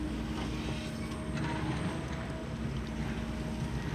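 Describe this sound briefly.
Kobelco SK 260-10 crawler excavator's diesel engine running steadily.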